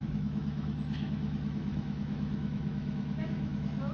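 Car engine idling steadily with a low, even rumble, starting abruptly just after the opening moment.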